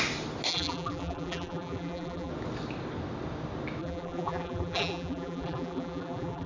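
Plastic water bottle picked up and drunk from: sharp plastic crackles, the loudest about half a second in and another about four and a half seconds in, with faint liquid and swallowing sounds between.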